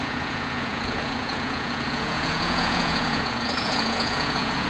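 A MAN heavy-haulage truck's diesel engine running as it pulls an oversized load slowly toward the listener. It gets a little louder about three seconds in.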